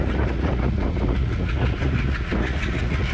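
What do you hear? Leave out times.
A passenger train running alongside a freight train of petroleum tank wagons: steady rumble and wheel clatter on the rails.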